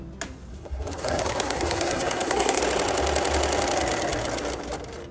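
Bernina electric sewing machine stitching steadily at speed through layered cotton patchwork pieces, a rapid run of needle strokes. It starts about half a second in and stops shortly before the end.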